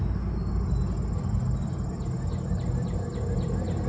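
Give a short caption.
Crickets chirping over a low steady background hum.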